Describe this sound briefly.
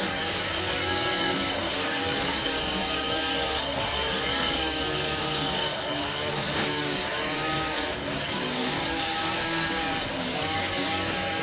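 Small electric motor running continuously, driving the wooden gears of a wooden pendulum clock's transmission unit for testing.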